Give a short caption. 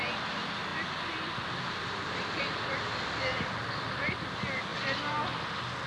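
Steady street traffic noise, with faint voices in the background.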